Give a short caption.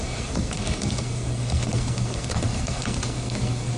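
Computer keyboard typing: irregular key clicks.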